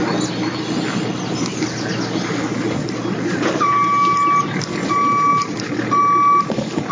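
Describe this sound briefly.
Pickup truck engine running as it backs a boat trailer down a launch ramp.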